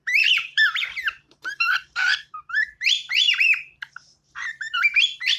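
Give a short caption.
Young cockatiel singing. It starts with whistled phrases separated by pauses.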